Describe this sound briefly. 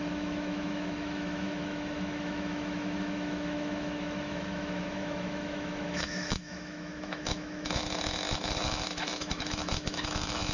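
MIG welding arc from a Parweld XTM 211Di welder.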